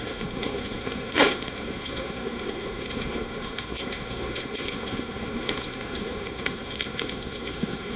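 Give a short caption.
Wood campfire crackling: a soft steady hiss broken by scattered sharp pops.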